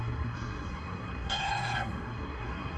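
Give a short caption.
Young kitten meowing: a few short mews.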